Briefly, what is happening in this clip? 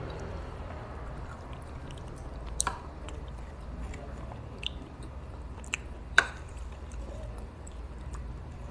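Close-miked eating of rasabali, soft milk-soaked cheese patties: chewing and mouth sounds, with a few sharp clinks of a metal spoon against the tray.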